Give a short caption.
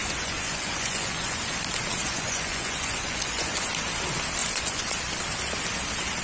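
Light rain falling: a faint, steady hiss with scattered ticks of single drops.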